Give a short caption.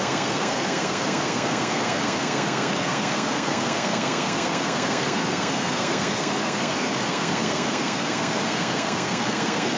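Mekong River cascades and rapids pouring over rock ledges: a steady, even rush of whitewater that does not change.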